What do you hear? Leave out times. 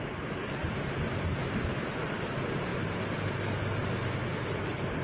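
Steady hiss of heavy rain falling on fast-flowing floodwater over a road.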